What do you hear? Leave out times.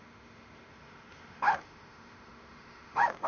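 Small Maltese dog barking at her own reflection in a glass door.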